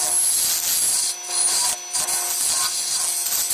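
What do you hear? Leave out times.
A turning tool cuts a spinning wood blank on a lathe, making a rough scraping hiss in repeated passes over the lathe's steady hum.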